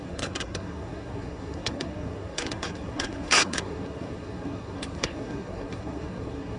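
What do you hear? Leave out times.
Steady low hum of a car cabin, with scattered short clicks and rustles of things being handled.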